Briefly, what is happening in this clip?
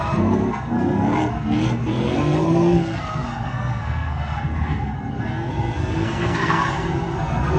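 Pickup truck engine revving up and down over and over while its rear tyres screech and spin through burnout donuts.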